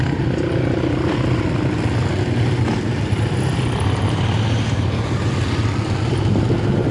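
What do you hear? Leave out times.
Several quad bikes running across a hillside at a distance, their engine note rising and falling as they ride.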